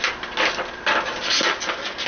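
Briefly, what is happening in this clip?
Large scissors snipping through a paper template in a string of irregular short, sharp cuts.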